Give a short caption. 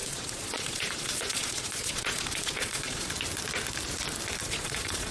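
Wood fire crackling, with many sharp pops over a steady rush.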